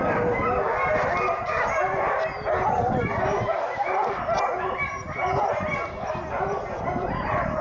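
Many sled dogs barking over one another in a continuous, overlapping chorus, fairly faint.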